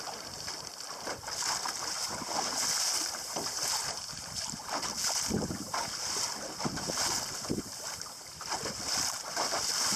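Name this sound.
wind and water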